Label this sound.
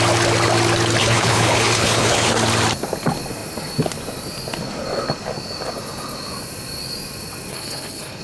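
crickets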